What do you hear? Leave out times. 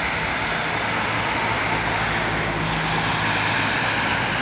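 Street traffic on a rain-wet road: a Scania city bus engine fading as the bus pulls away, with steady tyre hiss from the wet road.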